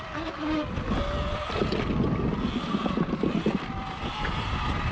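Electric dirt bike riding a dirt single-track: a thin motor whine that rises and falls with speed, over wind buffeting the microphone and the rumble of tyres on dirt.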